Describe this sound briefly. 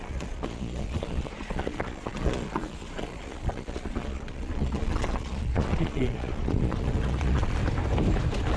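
Mountain bike riding a rough dirt singletrack, heard from an action camera on the bike or rider: a constant clatter of tyres, chain and frame over roots and stones, with irregular sharp knocks.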